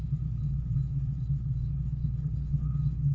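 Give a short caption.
A steady low rumble of background room noise, even throughout with no distinct events.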